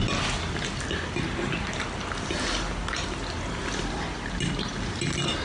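Metal forks clinking and scraping on ceramic plates while eating pasta: scattered faint clinks over quiet room tone.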